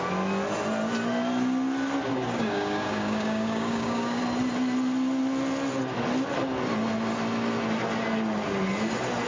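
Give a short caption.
Race car engine heard from inside the cabin, driven hard through a stage.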